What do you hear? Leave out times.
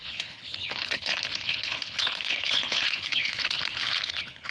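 A plastic snack packet crinkling and rustling as it is handled and stuffed into a cloth tote bag, in three spells of crackling separated by short pauses.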